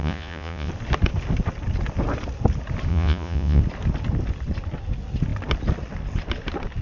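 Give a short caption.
Mountain bike ridden fast down a wet enduro trail, clattering over rough ground in a constant run of irregular knocks over a deep rumble.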